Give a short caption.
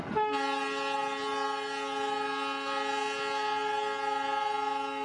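Diesel locomotive's air horn sounding two long blasts.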